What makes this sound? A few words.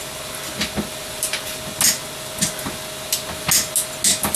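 stepping machine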